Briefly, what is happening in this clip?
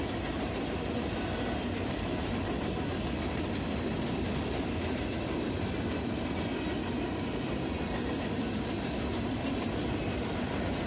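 Boxcars of a freight train rolling past, a steady rumble of steel wheels on rail with repeated clicks over the rail joints.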